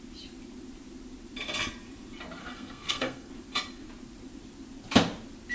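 A ceramic plate clinking and knocking as it is set inside a microwave oven, then the microwave door shutting with a sharp click about five seconds in, and a short keypad beep near the end, over a steady low hum.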